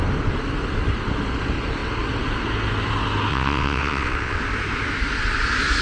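Wind buffeting the microphone over street traffic, with a steady low engine hum from a passing vehicle about two and a half seconds in that lasts under two seconds.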